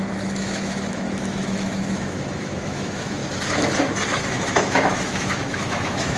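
ACE AF15E battery-electric forklift driving across the yard, with a steady hum that stops about two seconds in. From about three and a half seconds in, for a second and a half, its tyres crunch and crackle over loose gravel.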